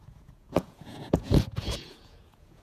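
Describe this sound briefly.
Handling noise as the camera is picked up and carried.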